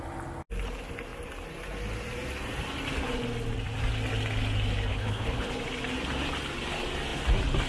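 Off-road Jeep driving along a muddy trail: a low engine hum under a steady rushing noise that gets louder after a brief dropout in the sound about half a second in.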